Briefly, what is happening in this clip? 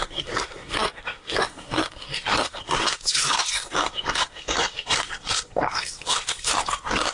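Close-miked crunching and chewing of ice with pomegranate seeds frozen into it.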